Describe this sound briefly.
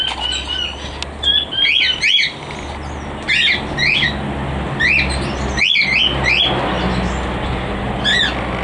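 Small aviary birds chirping.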